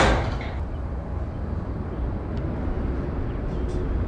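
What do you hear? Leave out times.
Metal-framed grille door of a classroom being worked.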